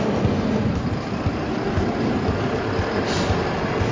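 Diesel engine of a large container forklift running as it lifts and carries away a freight container, with a flatbed truck's engine alongside. A short hiss of air about three seconds in.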